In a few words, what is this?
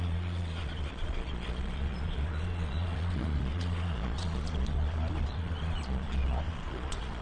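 dog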